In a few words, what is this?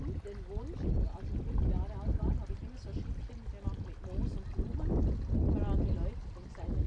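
applause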